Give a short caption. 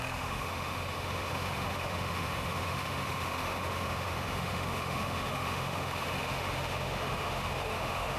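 John Deere 3020 tractor's four-cylinder engine running steadily at low speed while the tractor is driven slowly.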